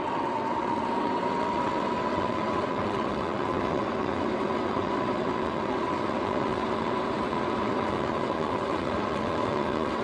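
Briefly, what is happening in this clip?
Sur-Ron X electric dirt bike's motor and drivetrain whining, the whine slowly rising in pitch as the bike gathers speed, over steady tyre and wind noise.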